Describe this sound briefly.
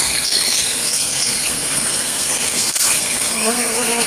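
Steady high-pitched drone of insects in a forest clearing.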